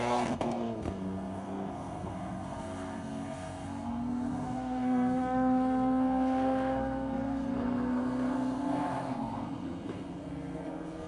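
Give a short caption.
Race cars on a track.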